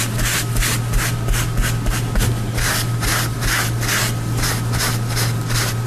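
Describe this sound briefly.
A folded paper towel rubbing and blotting wet acrylic paint on a textured art-journal page, lifting back paint that went on too dark.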